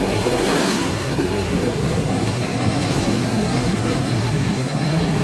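NASCAR stock car V8 engines running steadily as the cars roll toward the green flag, with a brief swell of noise about half a second in.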